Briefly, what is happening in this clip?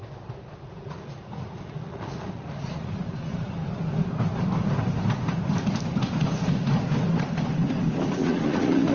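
LEW electric mining locomotive hauling a coal train past at close range.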